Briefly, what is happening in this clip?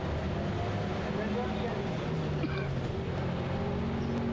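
City bus diesel engine heard from inside the bus, its pitch rising and falling repeatedly as it pulls away and changes gear in traffic.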